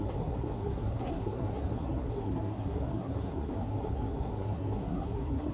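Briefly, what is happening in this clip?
Hoover front-loading washing machine running with a steady low rumble, with scattered sharp clicks over it.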